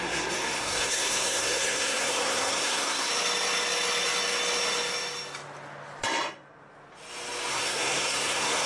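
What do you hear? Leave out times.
Metal-cutting band saw cutting through steel tubing in three long passes, with a thin steady whine during the first and last. Sharp metal clanks fall between the cuts.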